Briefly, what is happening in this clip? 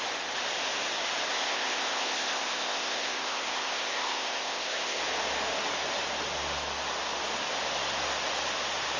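Waterfall: a tall fall of water dropping down a rock face, making a steady, even rush that does not change.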